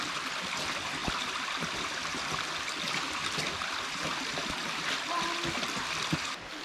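Small canyon creek trickling over a rock ledge into a pool, a steady watery rush that drops away about six seconds in.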